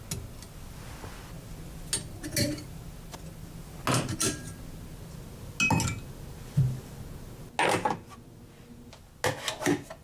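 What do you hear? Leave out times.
Sharp clicks and clinks of hooks and ceramic mugs knocking against a white hanging rail as they are fitted and hung up, about a dozen knocks, mostly in pairs.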